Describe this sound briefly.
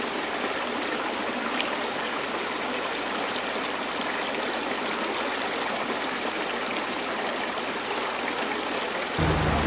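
Shallow rocky mountain creek running.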